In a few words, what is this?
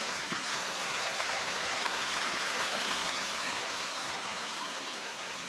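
stream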